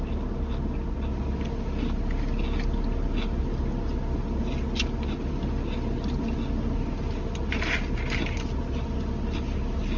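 Steady low hum in a car's cabin, with a few faint crinkles and clicks from a plastic sauce packet being handled and worked at to open it.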